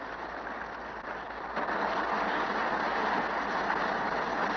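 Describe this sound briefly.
Members of parliament applauding at the close of a speech.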